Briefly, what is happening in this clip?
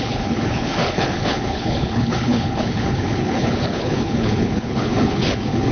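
Heard from inside a moving railway passenger coach: a steady rumble of wheels running on the track, with irregular clicks and clatter and a faint steady whine.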